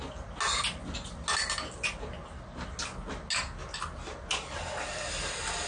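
Metal spoons clinking against a small bowl and a frying pan while eating, with about six sharp clinks at irregular intervals.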